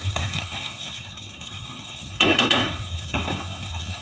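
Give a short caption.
Thick tomato mixture bubbling and simmering in an aluminium pot.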